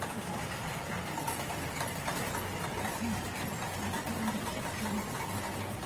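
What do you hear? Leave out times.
Bottle unscrambler and capsule counting line running: a steady low machine hum with continuous light rattling and clicking.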